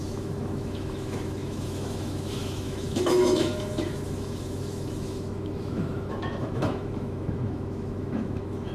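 Steady room hum, broken about three seconds in by one sharp clatter with a brief ring, like hard objects knocking together, then a couple of faint knocks near seven seconds.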